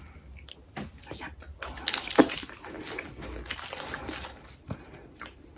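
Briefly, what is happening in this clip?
Chewing and crunching on a Toxic Waste sour hard candy in the mouth close to the microphone.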